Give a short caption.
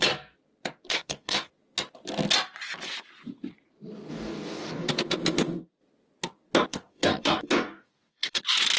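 Small neodymium magnet balls clicking sharply together in quick runs as rows and blocks are snapped onto each other.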